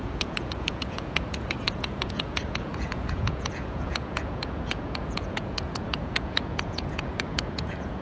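A rapid, irregular run of sharp little clicks, several a second, over a steady low rumble; the clicks stop about a second before the end.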